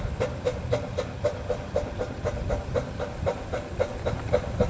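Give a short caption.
5/8-scale Wood Brothers steam traction engine under way.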